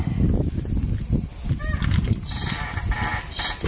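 Loose sheets of paper rustling and being handled, with irregular low knocks and rumble against the microphone, and papers crackling more loudly in the second half.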